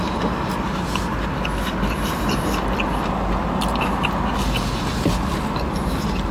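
Close-up chewing of a mouthful of vegetable spring roll, with small wet mouth clicks every so often over a steady low background hum. A single sharp knock sounds about five seconds in.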